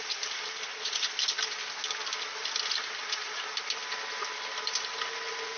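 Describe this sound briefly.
Stiff paper card being handled, folded and creased by hand: scattered crinkles, rustles and small sharp taps, with a faint steady hum underneath.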